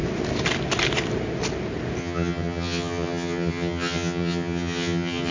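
Dry fallen leaves crackling faintly in a few scattered, crisp bursts as a Pomeranian puppy noses and paws through them, over a low steady rumble that grows louder near the end.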